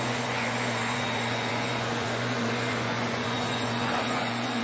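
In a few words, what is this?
grooming tool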